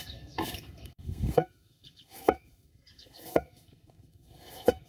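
A heavy cleaver chopping through a peeled root onto a wooden chopping block: sharp knocks, about one a second.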